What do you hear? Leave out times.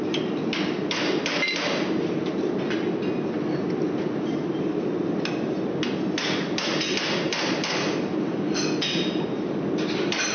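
Hand-hammer blows on hot steel over an anvil, struck irregularly and sometimes in quick runs, ringing sharply as the steel is forged. A steady low rushing noise runs underneath.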